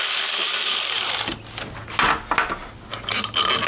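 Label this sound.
cordless ratchet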